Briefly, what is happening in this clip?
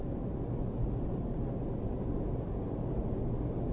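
Steady road noise heard inside a car's cabin at expressway speed: a low, even rumble of tyres on the road surface and the running engine.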